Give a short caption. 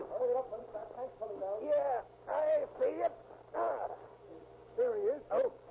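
Voices speaking in an old radio drama recording, in short quick phrases, over a steady low hum.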